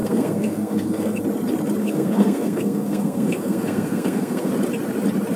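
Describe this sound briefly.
Truck engine running steadily with tyre noise from driving over a paving-block road, heard from inside the cab.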